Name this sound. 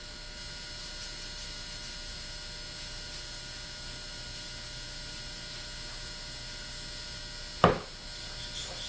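mains hum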